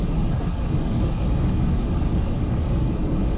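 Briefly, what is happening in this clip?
Loud rumble in the cockpit of a Bombardier Global Express business jet rolling fast down the runway after touchdown: engine noise mixed with the roar of the wheels on the runway.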